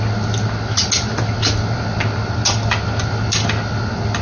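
Close-miked mouth sounds of chewing and sucking chicken feet: irregular sharp clicks and lip smacks, about a dozen, over a faint steady low hum.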